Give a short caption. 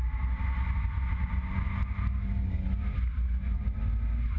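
Nissan 200SX drift car's turbocharged four-cylinder engine heard from inside the cabin, revs rising and falling over and over as it is driven through drifts, over a heavy low rumble.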